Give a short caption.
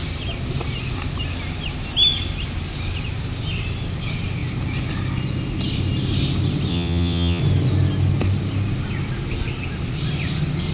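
Rural ambience of birds calling.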